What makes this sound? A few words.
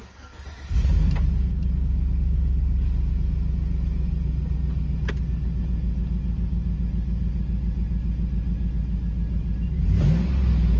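truck engine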